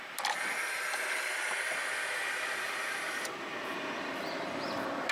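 Ducati 1199 Panigale S with ignition switched on: a click, then a steady electric whir for about three seconds as the fuel pump primes. Near the end its 1198 cc Superquadro V-twin starts through the Termignoni exhaust, with a sudden loud onset.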